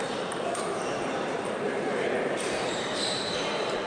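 Scattered clicks of table tennis balls striking tables and bats from games across a large, echoing sports hall, over a steady murmur of players' voices.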